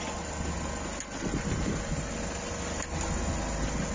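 Fishing boat's engine idling steadily, with a couple of sharp clicks, one about a second in and another near three seconds.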